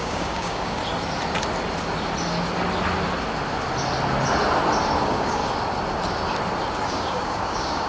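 Outdoor ambience with a small bird chirping repeatedly, short high chirps about one or two a second, over a steady background hiss. A single sharp click comes just after the start.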